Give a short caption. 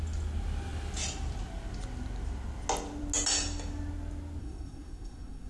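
Metal spatula working cooked chicken mince in a bowl: a soft scrape.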